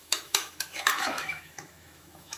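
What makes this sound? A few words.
cooking pan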